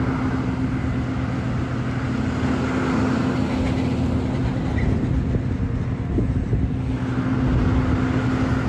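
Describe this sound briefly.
A heavy engine running steadily at one constant speed, a continuous low hum with no change in pitch.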